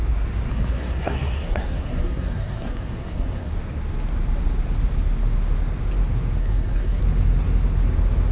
中山區桓安里, Taipei City - Walking across the different streets
Walking across the different streets, Traffic Sound, Walking towards the Park
Please turn up the volume a little
Binaural recordings, Sony PCM D100 + Soundman OKM II